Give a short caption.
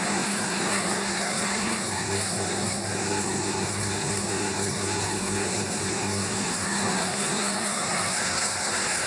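Automated production-line machine running steadily, with a fast, even mechanical pulsing over a constant hum and hiss.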